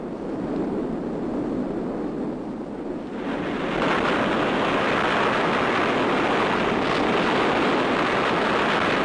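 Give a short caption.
A steady rushing noise, like surf or a strong wind, standing for the sound of the advancing lava flow and eruption of Mount Vesuvius.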